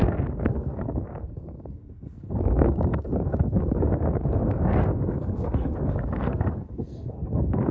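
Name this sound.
rock hammer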